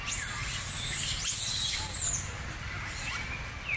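A macaque's high-pitched squeal lasting about two seconds, loudest near its end, then a shorter falling call near the end.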